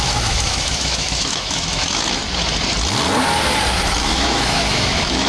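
An engine running hard and revving, its pitch sweeping up several times over a steady loud rumble.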